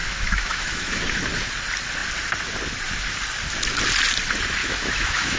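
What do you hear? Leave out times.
River water rushing over shallow riffles around a canoe, a steady hiss of moving water, with wind rumbling on the microphone.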